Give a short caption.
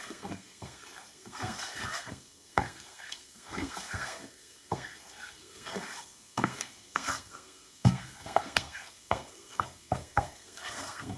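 Wooden spoon stirring a thick mix of boiled lentils and fine bulgur in a saucepan: wet scraping and squelching with repeated knocks of the spoon against the pan.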